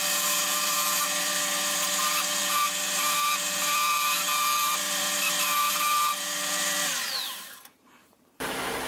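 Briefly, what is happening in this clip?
Wood lathe motor spinning up to a steady whine while a hand-held turning tool cuts a spinning oak spoon blank, a continuous scraping cutting noise over the hum.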